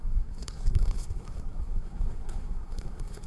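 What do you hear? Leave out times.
A knife cutting into a freshly caught rainbow trout to take off the head and gut it: a series of short, irregular cuts with crunches.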